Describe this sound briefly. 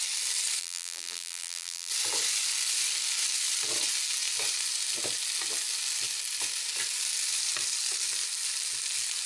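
Julienned potato strips frying in hot oil in a frying pan, a steady sizzling hiss, while a metal spatula stirs them with irregular scrapes and taps against the pan.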